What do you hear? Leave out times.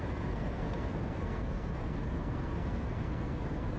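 A nitrous-fed V8 sedan at full throttle in a highway roll race.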